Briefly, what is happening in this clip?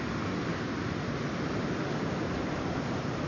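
Ocean surf on a beach: waves breaking and washing in a steady rushing noise that swells and eases.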